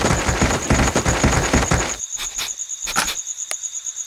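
Quick running footsteps clatter on a wooden footbridge for about two seconds, then stop. Crickets chirp steadily throughout in a night-time ambience, with a couple of light clicks near the end.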